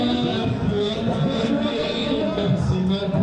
Quai des Pêcheurs, Strasbourg, Frankreich - demo 6.02.2020 réforme des retraites strasbourg
manifestation chant cgt
Grand Est, France métropolitaine, France